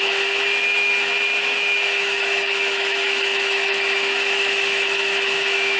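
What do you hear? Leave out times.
Paint spray rig running while a bed frame is sprayed: a loud, steady hiss of air with a constant whine underneath.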